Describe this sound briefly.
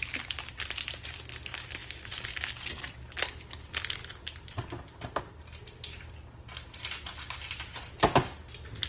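A packet of bak kut teh herbs and spices being handled: continuous irregular crinkling and crackling.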